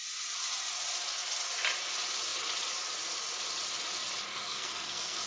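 Hot, freshly cast copper ingot quenching in a metal pan of water: a steady sizzling hiss as the water boils into steam around it.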